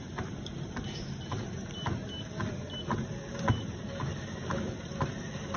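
Footsteps on a running treadmill: about two to three steady footfalls a second thudding on the moving belt over the machine's steady low hum.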